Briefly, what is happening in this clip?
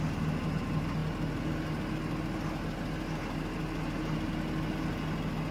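1991 Acura NSX's mid-mounted 3.0-litre V6 idling steadily.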